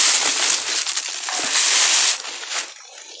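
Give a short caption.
Rustling of grass and leafy undergrowth as someone moves through it on foot, with a plastic bag crinkling.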